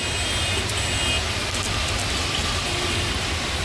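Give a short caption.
Heavy rain falling steadily, an even hiss of rain on the road and trees with a low rumble underneath.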